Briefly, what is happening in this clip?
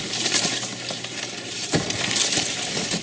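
Water lapping and a few sharp knocks and splashes as a small boat moves through flooded forest among the tree trunks, over a steady low hum.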